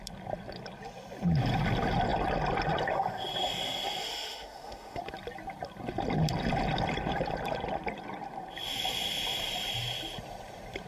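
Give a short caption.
Scuba diver breathing through a demand regulator underwater.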